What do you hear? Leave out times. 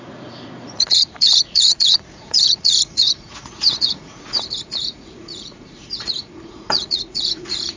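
Hand-reared canary chick begging while being fed by hand.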